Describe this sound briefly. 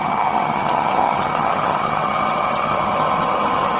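Motor of a KATO N scale Rhaetian Railway ABe 8/12 "Allegra" model train whining as it runs on PWM power, the whine drifting slowly up and down in pitch as the speed changes.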